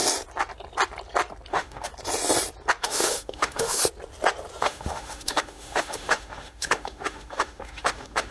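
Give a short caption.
Close-miked eating of spicy rice noodles and enoki mushrooms: loud slurps of noodles come in short bursts, with chewing, biting and small wet mouth sounds between them.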